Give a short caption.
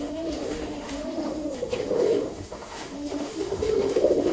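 A flock of Alföldi-Körösi tumbler pigeons cooing, many overlapping coos with no break.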